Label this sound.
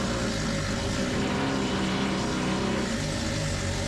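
motor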